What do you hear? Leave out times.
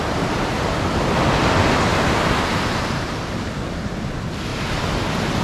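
Surf breaking and washing up a sandy beach: a continuous rushing hiss that swells with each breaker and eases between them.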